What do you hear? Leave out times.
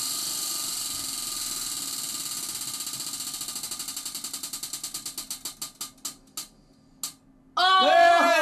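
Prize wheel spinning.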